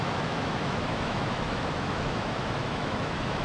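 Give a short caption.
Big ocean swell breaking heavily over a shallow rock slab: a steady rush of surf.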